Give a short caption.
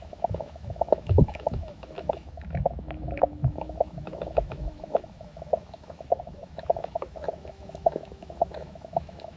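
Underwater sound of a pond where carp and goldfish swim.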